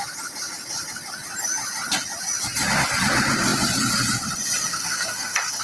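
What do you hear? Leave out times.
Mitsubishi Fuso LPG tanker truck driving slowly past on a dirt track.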